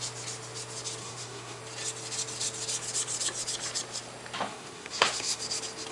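Scraper spatula scraping around the sides of a stainless steel stand-mixer bowl of cookie dough: a quick run of rasping strokes, with two sharp knocks against the bowl about four and a half seconds in.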